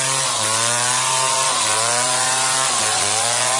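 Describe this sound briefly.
Big two-stroke Stihl chainsaw running at high throttle, ripping lengthwise through a timber log to saw planks.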